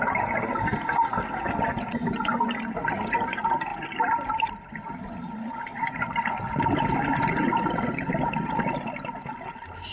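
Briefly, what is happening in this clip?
Scuba diver breathing underwater through a regulator.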